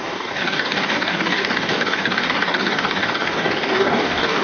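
Industrial sewing machines running with a fast, even mechanical clatter, which grows louder about half a second in.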